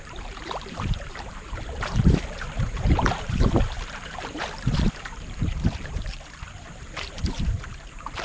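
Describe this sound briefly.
Canoe paddle strokes: the blade dipping and pulling through the water with small splashes and drips, repeating throughout. Wind buffets the microphone in irregular low gusts.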